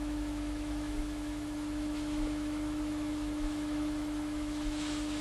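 A steady single-pitch tone, held unchanged, over a faint low hum and hiss, in the soundtrack of an old film clip.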